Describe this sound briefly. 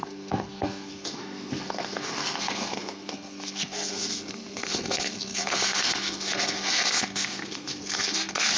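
A spoon scraping and tapping thick soap batter into a piping bag.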